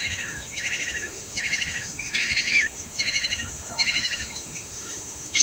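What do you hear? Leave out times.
Black francolins calling: several short series of three or four harsh, loud notes.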